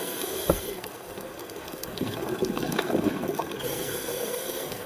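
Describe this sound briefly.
Scuba diver's regulator breathing, heard underwater: a hiss on each inhale alternating with a burst of exhaled bubbles.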